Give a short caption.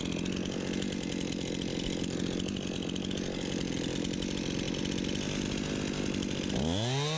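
Stihl two-stroke chainsaw making the felling cut through a standing tree trunk. The engine runs steadily while cutting.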